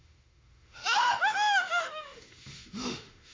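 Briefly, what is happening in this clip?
A person laughing.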